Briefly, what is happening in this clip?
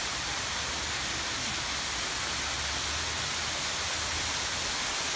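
Reidbach waterfall, a thin cascade over mossy rock ledges, splashing into a shallow pool: a steady rush of falling water that grows gradually louder.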